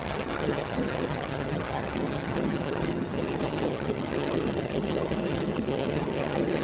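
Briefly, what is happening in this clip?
Shallow river water rushing and splashing right at the microphone.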